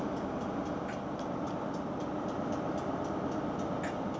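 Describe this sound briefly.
A stationary Class 91 electric locomotive's cooling fans and equipment running with a loud, steady drone.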